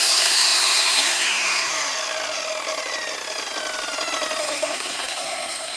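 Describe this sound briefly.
Compound miter saw running at full speed as it cuts across a cedar board to square its edge.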